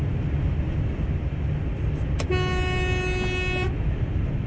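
A vehicle horn sounds one steady blast of about a second and a half, about halfway through. It sits over the steady engine and road rumble inside a moving truck cab.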